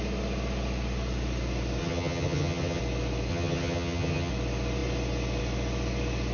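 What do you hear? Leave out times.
2011 Subaru Outback's 2.5-litre flat-four engine idling steadily, heard at the tailpipe.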